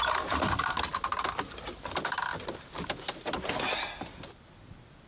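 Wooden ladder knocking and clattering as it is swung up and hooked onto the back deck of a wooden truck camper: a quick run of light knocks, fewer knocks after a couple of seconds as the ladder is climbed.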